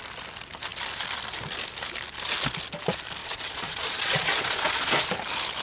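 Dragon fruit being peeled by hand and sliced: steady crinkling and rustling of the skin pulling away, with a few sharp clicks of the knife on the board, the loudest about three seconds in.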